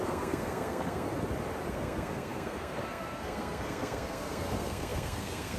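Small waves breaking and washing up a sandy beach in a steady rush, with wind rumbling on the microphone.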